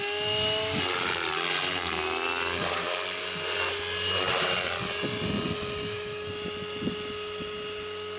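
Electric SAB Goblin RC helicopter in flight during a test flight after repair: a steady high whine from its motor and rotors, swelling louder twice and shifting in pitch as it manoeuvres.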